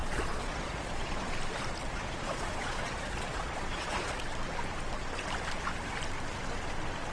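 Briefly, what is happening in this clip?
Steady rush of flowing river water, with faint scattered ticks over it.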